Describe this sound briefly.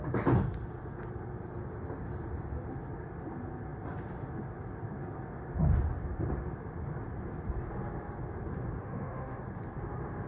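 Inside a Shonan-Shinjuku Line commuter train pulling out of the station.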